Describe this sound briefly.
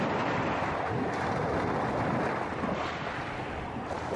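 Sea waves washing in on the shore.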